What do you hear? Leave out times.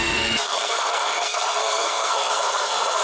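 Electric hand mixer running, its beaters working thick chocolate crinkle cookie dough in a bowl. The sound changes abruptly a few times, from a heavier, lower noise to a higher one with a faint steady whine.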